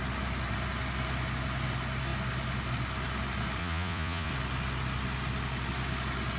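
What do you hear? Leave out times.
The Cummins diesel engine of a 2006 Ingersoll Rand XP750WCU portable air compressor running steadily, a deep, even hum.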